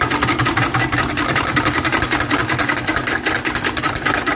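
A whisk beating yogurt in a bowl: fast, even clicking of the whisk against the bowl, over a steady low hum.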